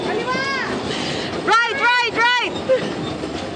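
Bumper cars running on the rink floor with a steady rolling rumble; about one and a half seconds in, a high voice calls out three times in quick succession, each call short and rising then falling in pitch.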